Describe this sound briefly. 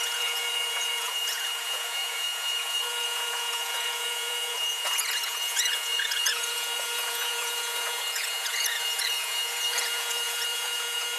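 CNC milling machine in four-axis milling.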